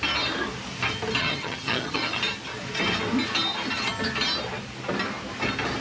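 Irregular metallic clinking, knocking and scraping as a fire iron breaks up the remains of a steam locomotive's coal fire in the firebox and knocks clinker and coal down into the ash pan, over a steady hiss of steam.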